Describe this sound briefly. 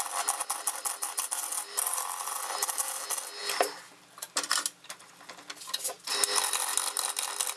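A wood lathe spinning a log blank while a hand-held gouge roughs it down, making a rapid, dense chatter of clicks and scraping as the tool meets the uneven surface.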